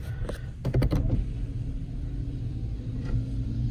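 A few sharp plastic clicks and knocks in the first second and a half, from the overhead switch and the phone being handled in the truck cab, followed by a faint steady low hum.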